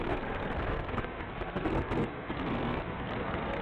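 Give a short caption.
Loud steady rushing noise from the small FPV wing's onboard audio in flight: wind over the airframe mixed with its electric motor.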